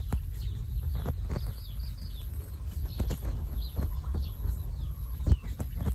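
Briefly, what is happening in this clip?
Water dripping and splashing in small ticks from a cast net as it is hauled up out of a muddy canal, over a low wind rumble on the microphone and scattered short bird chirps.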